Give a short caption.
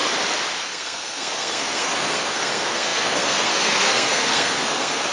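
Ocean surf breaking on a sandy beach.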